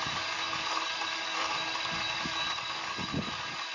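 Handheld power drill running steadily at constant speed with a whine, drilling into a broken-off bolt seized in the engine's cylinder head or block.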